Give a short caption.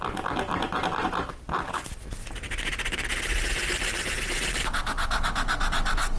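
Gloved hands rubbing and dabbing a cloth pad, scratching and scraping against leather and a metal tin, with stretches of fast, even rubbing strokes.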